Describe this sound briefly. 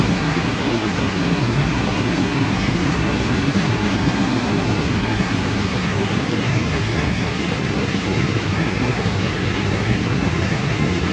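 Steady, even rushing noise of the open air, with no distinct events.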